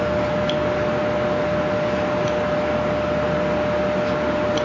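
Steady background hiss with a constant hum, and a few faint small clicks of a carving tool nicking into a small wood carving.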